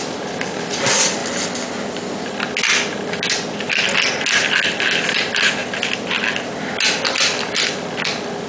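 Small metal field-target mechanism being worked by hand, giving irregular sharp metallic clicks and snaps. The loudest snap comes about two and a half seconds in, and a quick flurry of smaller clicks follows about a second later.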